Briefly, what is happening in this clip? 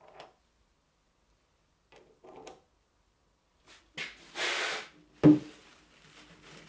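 Handling sounds on a wooden workbench: a few faint clicks.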